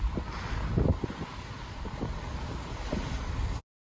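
Wind buffeting the microphone: a steady low rumble with a few sharper thumps, cutting off suddenly near the end.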